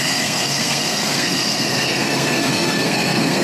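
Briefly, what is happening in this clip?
Boeing 737-200's Pratt & Whitney JT8D turbofan engines running with a loud, steady jet noise and a high whine.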